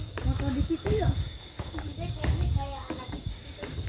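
Indistinct talking in short snatches, with a faint steady high-pitched tone underneath.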